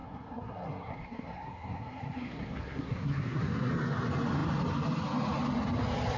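A motor vehicle drawing close on the road, its engine and tyre noise growing louder from about two and a half seconds in.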